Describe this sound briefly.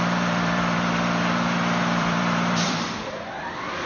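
Touchless in-bay car wash machine running.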